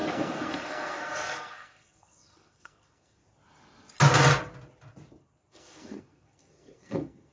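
Hot copper ingot quenched in a bucket of water, sizzling and boiling loudly, then dying away about one and a half seconds in. About halfway through comes one loud clunk, followed by a few lighter knocks.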